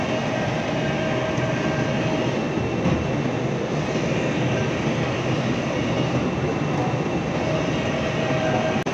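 CNC oscillating knife cutting machine running while it cuts polyester fiber acoustic board: a steady, dense mechanical noise with faint steady tones over it. It drops out for an instant about eight and a half seconds in.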